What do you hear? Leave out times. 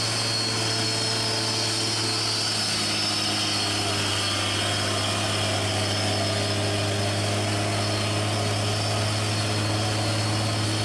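Diesel engine of a heavily loaded Hino dump truck running steadily under load as it crawls up a steep hairpin climb, with a steady high whine above it.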